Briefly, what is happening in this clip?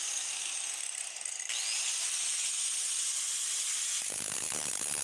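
Handheld electric angle grinder running at speed, its abrasive disc grinding the steel of a knife blank cut from a motorcycle brake disc. Over the motor's steady high whine.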